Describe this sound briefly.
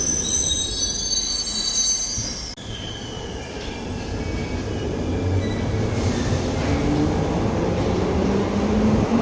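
Glasgow Subway train running into the station: its motor whine falls in pitch as it slows.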